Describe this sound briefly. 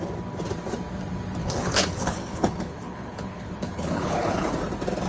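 Utility knife slitting the packing tape along the top of a cardboard box.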